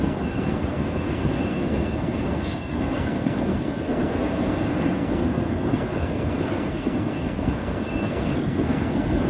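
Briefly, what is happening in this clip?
Freight train of autorack cars rolling past at a steady speed: a continuous rumble and rattle of steel wheels on rail, with a few brief high-pitched squeaks.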